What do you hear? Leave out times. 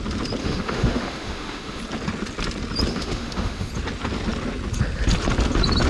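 Mountain bike riding down a natural trail: tyres rolling over dirt and roots with frequent knocks and rattles from the bike, over a low rumble.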